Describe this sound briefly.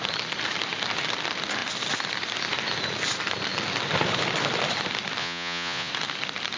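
Nylon fabric of a Nidogen Octagon Max pop-up hub tent rustling and flapping as it is unfolded and pushed into shape.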